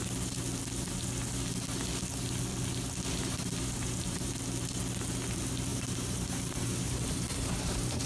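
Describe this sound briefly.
Pizza rolls on a hot baking sheet sizzling faintly: a soft steady hiss with scattered small pops and crackles. A steady low hum runs underneath.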